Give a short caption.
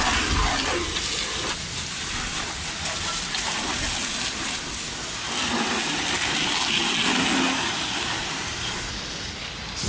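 Garden hose spray nozzle jetting water onto an aluminum boat hull and outboard lower unit, a steady hissing spatter.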